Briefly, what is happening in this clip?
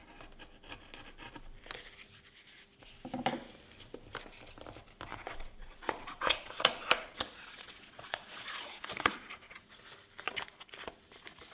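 Cardboard packaging and paper being handled and pulled open: irregular crinkling, rustling and tearing of thin card, with short sharp clicks.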